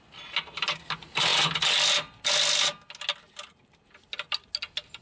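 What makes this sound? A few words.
ratchet wrench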